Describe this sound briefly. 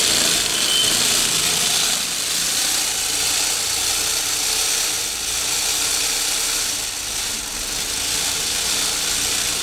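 Motorised sewing machine running steadily, stitching a cloth binding onto the edge of a woven grass mat.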